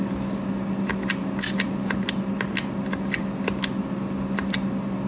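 Steady hum of a homemade induction annealer with its cooling fan on, and about a dozen light, irregular clicks between roughly a second and a half and four and a half seconds in as a front-panel control knob is turned to set the anneal time.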